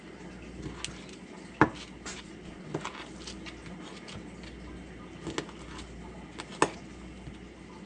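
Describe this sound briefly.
A kitchen knife cutting raw burbot fillet into chunks on a thin cutting board over a tile counter, with scattered sharp taps as the blade hits the board, two of them louder.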